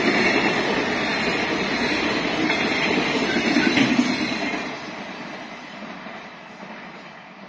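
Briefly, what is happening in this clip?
Freight train of container wagons hauled by an EF210 electric locomotive passing close by. The wheels rumble on the rails under a steady high tone.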